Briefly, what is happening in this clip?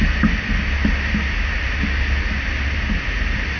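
Cruise ship under way heard from a stern balcony: the steady rushing hiss of the wake churning astern over a constant deep rumble.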